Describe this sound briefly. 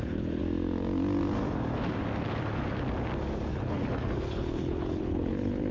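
Motocross dirt bike engine being ridden hard, its pitch climbing and dropping again and again with the throttle.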